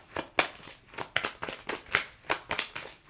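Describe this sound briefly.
A tarot deck being shuffled by hand.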